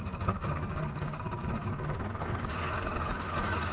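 A motor running steadily at low speed: a low, even hum with a faint hiss over it.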